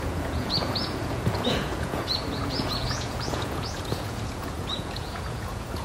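Birds chirping faintly: a run of short, high chirps, repeated between about a half and four and a half seconds in, over near silence.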